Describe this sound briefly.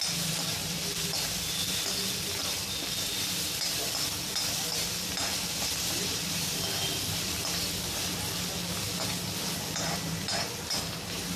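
Peanuts, green chilli paste and curry leaves frying in a steel kadhai.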